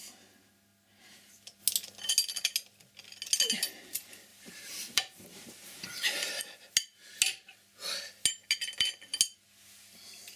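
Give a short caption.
Ratchet ring spanner clicking in irregular runs as it is swung back and forth, turning the press screw of a motorcycle chain tool to flare the rivets of a chain connecting link. Sharp metal knocks come between the runs.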